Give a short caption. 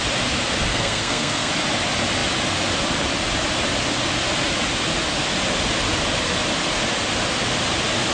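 Steady rushing noise of Tad Yuang's tall twin waterfall pouring into its plunge pool.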